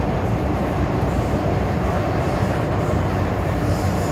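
MTR M-Train running through a tunnel, heard from inside the car: a steady rumble of wheels on rail with traction-motor noise. A faint high-pitched squeal comes in near the end.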